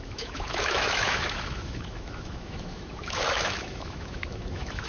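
Small waves washing onto a gravel shoreline in rushing surges, twice, with a third starting at the end, over a low steady background rumble.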